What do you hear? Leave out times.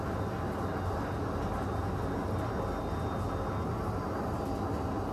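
Olive mill machinery running steadily, with olives rattling as they tumble off a belt conveyor on their way to the crushers. The noise is loud and even, with no pauses.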